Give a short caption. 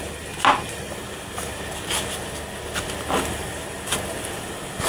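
Chef's knife slicing brown mushrooms on a plastic cutting board.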